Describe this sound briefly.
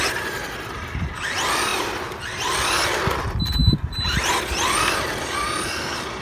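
Electric motor and drivetrain of a 1:10 Maverick Strada RX rally car whining, sweeping up and down in pitch again and again as the car speeds up and slows down on its runs.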